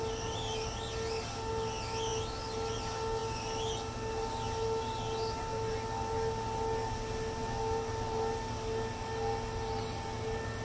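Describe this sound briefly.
Continuous-flight-auger piling rig running while boring a pile: a steady mechanical drone with a constant whine over a rumble.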